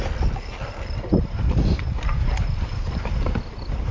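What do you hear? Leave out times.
Wind buffeting the microphone, over rattles and knocks from a mountain bike ridden across rough, trackless ground.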